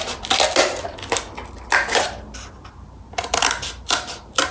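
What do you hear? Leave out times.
Scissors cutting through cardboard: a run of short, irregular snips.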